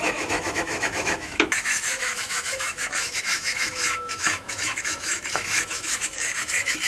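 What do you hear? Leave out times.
Hand wire brush scrubbed back and forth over rusty underbody steel, a continuous scratchy rasping that stops briefly a few times.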